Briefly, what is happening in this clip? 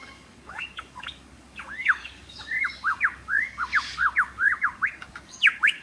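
Superb lyrebird singing a long, varied run of loud whistled phrases that seem able to come from another direction.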